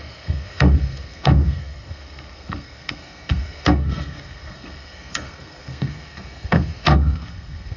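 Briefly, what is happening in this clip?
Meat cleaver chopping raw game meat on a wooden cutting board resting on a pickup truck's metal tailgate.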